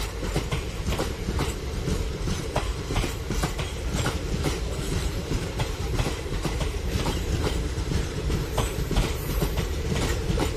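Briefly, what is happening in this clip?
A long rake of Utkrisht passenger coaches rolls past at speed, their wheels clattering rhythmically over rail joints above a steady heavy rumble.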